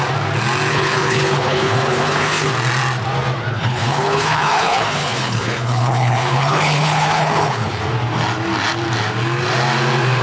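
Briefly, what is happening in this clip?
Two monster truck engines racing at high revs, their pitch rising and falling as the drivers work the throttle.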